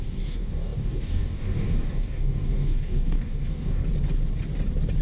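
Chevrolet S-10 pickup driving, heard inside the cab: a steady engine and road drone with a low hum from the front end, which the driver thinks might be a bad front wheel bearing.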